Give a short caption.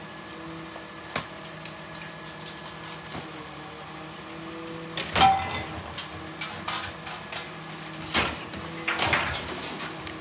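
Rear-loader garbage trucks working a collection route.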